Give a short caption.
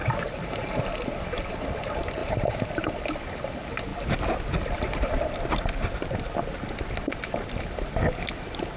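Muffled underwater sloshing and gurgling of water heard through a GoPro's waterproof housing while snorkeling.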